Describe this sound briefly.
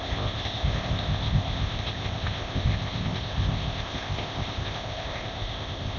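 Ocean surf washing up the beach in a steady rush, with wind buffeting the microphone.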